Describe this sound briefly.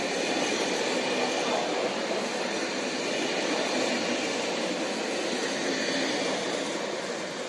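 Locomotive-hauled TER train of Corail coaches rolling past at speed: a steady rush of wheels on rail with faint high ringing tones over it. It grows louder as the last coaches and the driving trailer go by.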